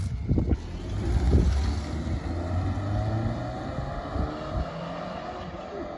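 A car engine running, swelling to its loudest about one and a half seconds in and then running steadily.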